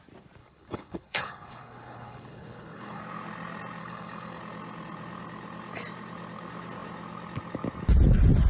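A single sharp click as an electric radiant space heater is switched on, followed by its steady faint hum as the elements heat up. Near the end, loud rumbling wind noise on the microphone takes over.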